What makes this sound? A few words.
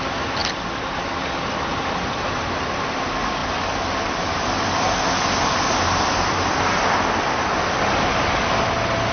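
stream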